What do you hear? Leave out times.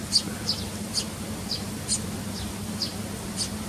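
Eurasian tree sparrows chirping.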